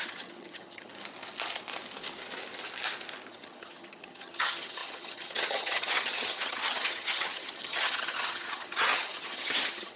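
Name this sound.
plastic wrapping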